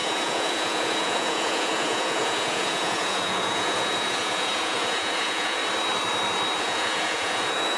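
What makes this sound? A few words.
belt sander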